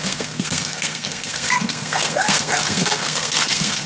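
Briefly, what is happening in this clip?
English bulldog puppies scuffling on newspaper, the paper crackling and rustling in many small sharp crackles.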